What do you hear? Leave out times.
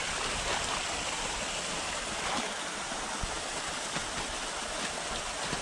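Steady rushing and splashing of a small spring-fed stream and its little waterfall pouring over rocks into a shallow pool.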